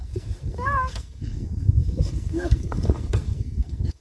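A tree branch being bent and snapped off by hand, with a few sharp cracks, over a low rumble. A short high call is heard about a second in.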